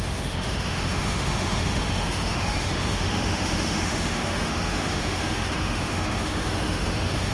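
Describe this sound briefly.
Engine of a Hydrog ZSK-500 road-repair machine running steadily with a deep low hum.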